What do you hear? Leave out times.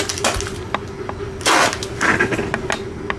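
Scattered clicks and knocks of hand tools being handled during brake-bleeding work.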